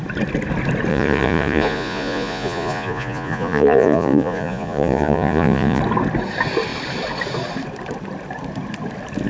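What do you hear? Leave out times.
Scuba regulator breathing heard underwater.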